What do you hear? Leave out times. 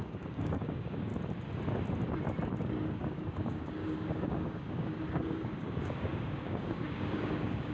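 Wind buffeting the microphone over the steady rumble and road noise of a moving vehicle.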